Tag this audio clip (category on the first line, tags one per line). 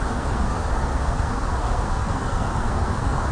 Soundscapes > Nature
meadow
soundscape
phenological-recording
alice-holt-forest
field-recording
natural-soundscape
nature
raspberry-pi